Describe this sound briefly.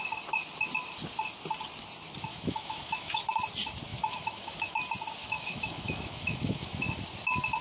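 A small metal bell on a goat jangling irregularly as a group of goats feed and jostle close by, with short scuffing and knocking noises among them.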